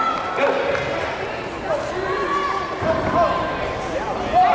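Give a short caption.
Voices shouting and calling out almost without a break around a karate sparring bout, the words not clear, with a few thuds mixed in.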